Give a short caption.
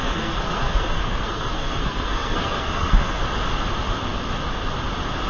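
Steady rush of fast, choppy river water around an inflatable raft, with some low rumble from wind on the microphone.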